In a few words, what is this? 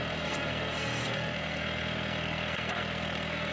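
tractor engine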